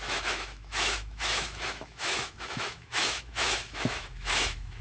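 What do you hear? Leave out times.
Dried Thai coriander seeds being shaken in a plastic sieve.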